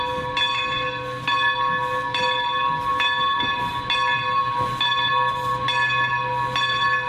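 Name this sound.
locomotive bell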